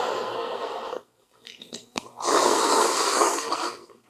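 A person blowing on a chopstick-lift of noodles through pursed lips for about a second, then slurping the noodles in with a louder, longer slurp from about two and a half seconds in, with a few small mouth clicks between.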